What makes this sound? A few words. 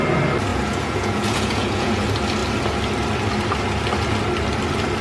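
frying pan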